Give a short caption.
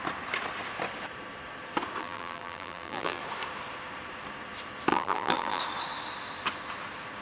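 Tennis rally on an indoor court.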